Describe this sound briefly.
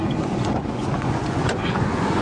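A car engine running steadily at idle.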